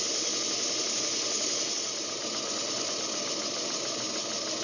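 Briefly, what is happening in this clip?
Live steam hissing steadily through a Stuart twin launch model steam engine on its steam test.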